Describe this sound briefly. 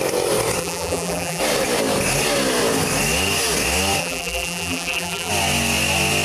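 Gasoline chainsaw running loud and steady at high revs, cutting into a mahogany log.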